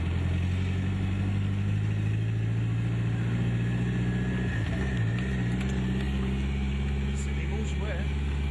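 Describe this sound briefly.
Nissan Silvia S13 drift car's engine idling steadily, heard from inside the cabin.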